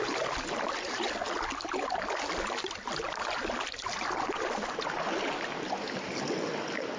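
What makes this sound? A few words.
water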